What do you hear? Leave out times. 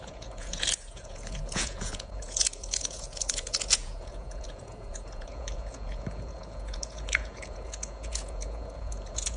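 Shiba Inu puppy biting and chewing food close to the microphone.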